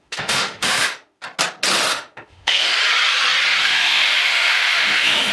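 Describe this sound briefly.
A cordless impact driver run in about five short bursts on rusty wheelbarrow bolts.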